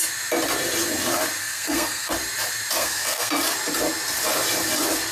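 Wooden spoon stirring and scraping semolina browning in butter in a cooking pot, in irregular rough strokes.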